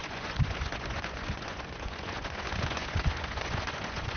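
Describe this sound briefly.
Freezing rain falling on snow and ice: a steady hiss of many fine drop ticks, with a few low thumps.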